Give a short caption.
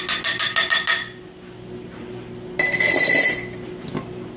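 A fork beating raw eggs in a bowl for an omelet.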